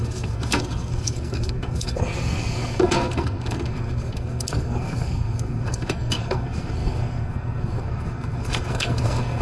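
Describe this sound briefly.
Scattered clicks, taps and metallic clinks of hand tools, screws and wiring being worked inside a sheet-metal air handler's control panel, over a steady low hum.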